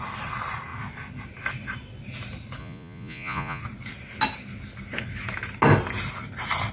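Steel spoon scraping and clinking inside a stainless steel mixer-grinder jar as ground sugar powder is emptied into a bowl. There are scattered light clinks, and a sharper knock about five and a half seconds in.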